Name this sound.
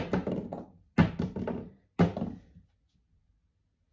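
knife chopping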